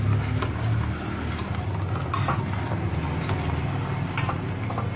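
Steel spoon stirring hot milk in a pan, with a few light clicks and scrapes of metal against the pan, over a low steady hum.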